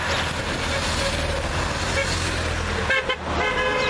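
Convoy cars and escort motorcycles driving past, with a steady traffic rumble. A horn starts sounding about three seconds in and carries on to the end.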